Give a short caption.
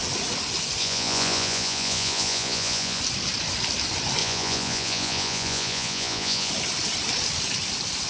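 Heavy rain pouring steadily onto a concrete patio and lawn, with water streaming off a roof edge.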